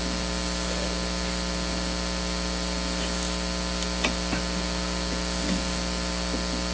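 Steady low electrical mains hum, with a few faint light ticks, the clearest about four seconds in.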